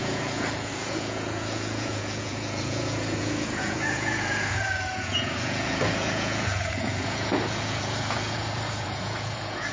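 Two sharp thuds of a basketball, about five and a half and seven seconds in, over a steady low hum. A rooster crows in the background about three and a half seconds in and again at the very end.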